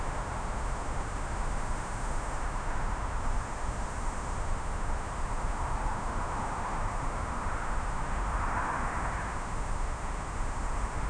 Soundscapes > Urban
AMBInsc Bow-winged grasshoppers on a hill by the busy roads, Karlskrona, Sweden
Recorded 10:24 16/08/25 In a dry grassy field on top of the Blåport hill on a summer day. While cars from a highway and road drive by lots of bow-winged grasshoppers are heard, competing with the traffic in loudness. Also a pigeon, and a nearby flagpole is heard at the end. Zoom H5 recorder, track length cut otherwise unedited.
Daytime, Hill, Bow-winged, Road, Field, Stridulating, Grasshopper, Traffic, Town, Summer, Grass, Cars, Field-Recording, Pigeon